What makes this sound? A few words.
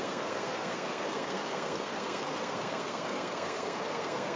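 stream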